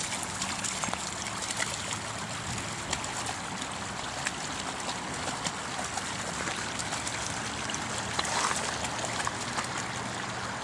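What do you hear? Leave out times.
Shallow creek running steadily over stones, with a few short splashes from a dog wading through the water.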